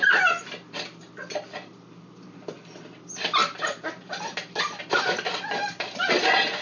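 Husky-poodle puppy nosing and pushing a stainless steel dish across a tile floor: the metal bowl clatters and scrapes, mixed with short puppy whimpers. It comes in two bouts with a lull about a third of the way in, busiest near the end.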